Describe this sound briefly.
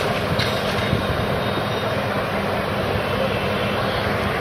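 Steady background hum with an even hiss, running without change; no distinct event stands out.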